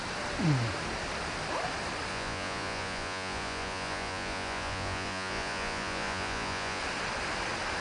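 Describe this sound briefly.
Steady rush of a waterfall and the stream below it, an even noise throughout.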